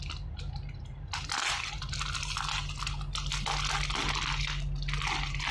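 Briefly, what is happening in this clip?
Thin plastic packaging bags crinkling in spells as hands unwrap small plastic toy parts.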